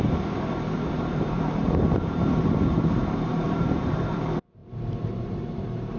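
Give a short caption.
Train running along the track.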